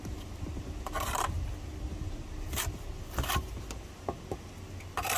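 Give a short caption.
Steel brick trowel scraping along bricks and mortar and clinking against the bricks as they are laid: irregular short scrapes and sharp taps, with the sharpest tap late on.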